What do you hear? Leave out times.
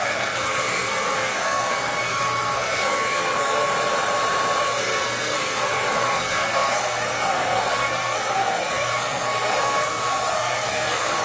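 Handheld hair dryer with a comb nozzle running continuously, a steady rush of blowing air with a thin, constant whine.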